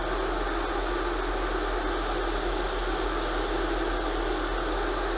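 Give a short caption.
Airbrush spraying: a steady, unbroken hiss of compressed air with a low hum beneath it.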